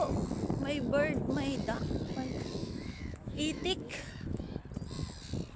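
Gulls calling: several short, harsh, wavering cries, one at the start, a couple about a second in and another around four seconds in, over a steady low rumble.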